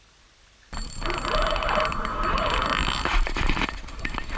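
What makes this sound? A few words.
wind and water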